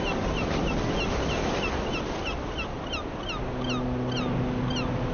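Sea waves washing in a steady rush, over a rapid run of short, high, falling chirps at about four a second. A low steady hum comes in a little past halfway.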